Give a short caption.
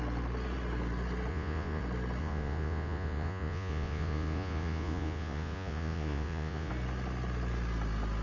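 Heavy diesel engine of a CAT bulldozer running steadily.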